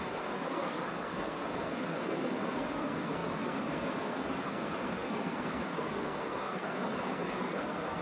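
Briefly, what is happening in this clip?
Steady rush of a small stream's flowing water.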